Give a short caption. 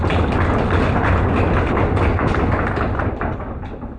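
Audience applauding.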